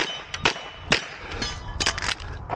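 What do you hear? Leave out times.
Rapid semi-automatic handgun fire, dozens of shots mostly in quick pairs, with steel targets ringing briefly after some hits.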